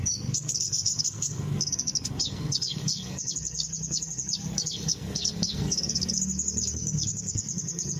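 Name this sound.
sunbird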